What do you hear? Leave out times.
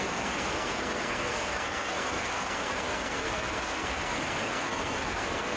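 Surf on a freshwater Great Lakes beach: waves washing ashore in a steady rush that rises and falls slightly.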